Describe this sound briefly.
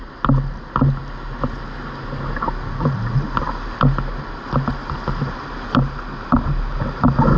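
Kayak paddle blades splashing with each stroke and whitewater rushing around the boat as it runs a river rapid.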